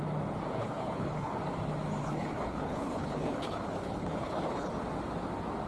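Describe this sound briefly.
Hitachi ZX200 hydraulic excavator's diesel engine running steadily under working load as the machine swings its empty bucket and lifts the boom.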